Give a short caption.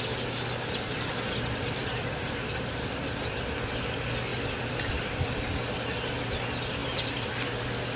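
A large flock of blackbirds calling together: many short, high, falling chirps and whistles overlapping without a break, over a steady low hum.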